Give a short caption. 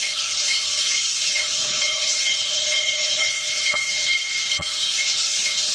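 Union Pacific 4014 Big Boy, a 4-8-8-4 articulated steam locomotive, hissing steam steadily as it moves very slowly. Faint whistling tones run through the hiss.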